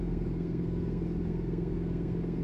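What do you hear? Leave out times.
Heavy machinery running at a steady pace: a constant low drone with a strong hum, as the container gantry crane works overhead.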